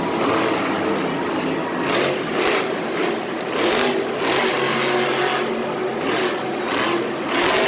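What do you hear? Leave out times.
Monster truck engine revving hard and loud as the truck drives across the dirt arena floor.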